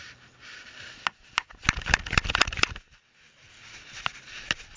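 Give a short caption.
Rubbing and rustling from a GoPro strapped to a dog as it moves about in grass.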